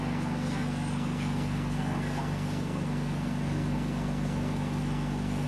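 Steady low hum of a BTS Skytrain train standing at a station platform, its motors and equipment running without change in pitch.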